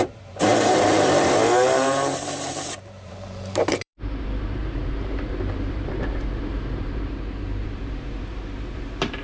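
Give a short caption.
Milwaukee M12 Fuel cordless ratchet running in repeated short bursts, loosening the nuts on the rusted generator drip-tray mounts.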